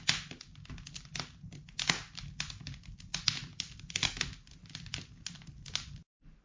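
Wood fire crackling and popping in an open cast-iron fireplace, irregular sharp snaps over a steady low rumble. Near the end the crackling cuts off and a few dull thumps follow.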